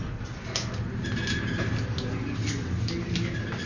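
Elevator cab in motion: a steady low hum with light clicks about every half second and a faint short tone partway through.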